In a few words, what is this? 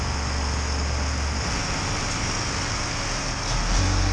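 truck engine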